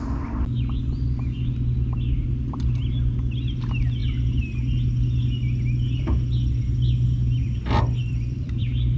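Several songbirds chirping and singing, over a steady low hum, with a few brief knocks.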